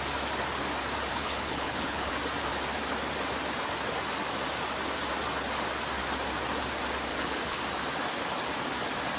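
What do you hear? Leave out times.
Steady rush of water tumbling over rocks in a small cascading stream.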